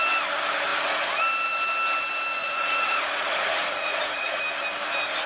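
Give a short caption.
CNC milling machine's end mill cutting an aluminium workpiece: a steady high-pitched whine over a hiss.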